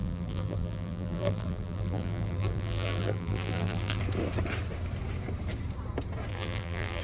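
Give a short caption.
Car engine idling steadily, heard from inside the cabin, with light clicks and rustles as a cardboard food carrier and a paper bag are handled.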